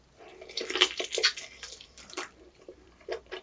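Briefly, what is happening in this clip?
Biting into a roasted pork knuckle.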